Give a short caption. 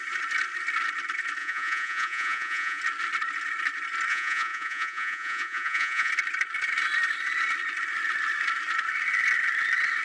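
Roller coaster train running along its track, heard from a camera mounted on the car: a continuous loud rattling and scraping of the train.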